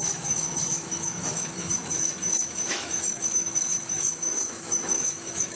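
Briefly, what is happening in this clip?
Pillar drill press running with its bit cutting a bolt hole through a steel flange: a steady motor hum under a high-pitched cutting whine that flickers rapidly.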